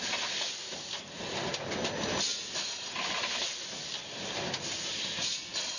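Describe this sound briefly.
Automatic quad-seal bag packaging machine running: a constant hiss of compressed air with repeated short pneumatic bursts and mechanical clatter.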